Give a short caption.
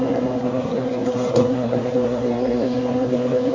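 A steady mechanical hum.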